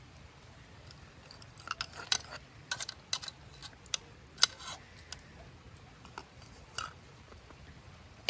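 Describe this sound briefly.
A spoon clinking against ceramic and metal dishes in a series of sharp clicks.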